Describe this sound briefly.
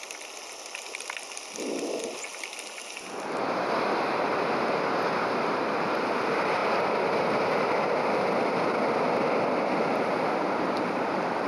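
Muffled water sloshing as heard underwater in a shallow tidal pool, a steady rushing hiss.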